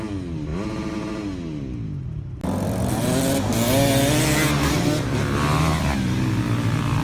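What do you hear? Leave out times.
Off-road SUV engine running with a steady low rumble.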